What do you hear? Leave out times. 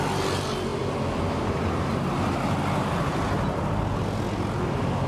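Steady city road traffic from the elevated highway and nearby streets.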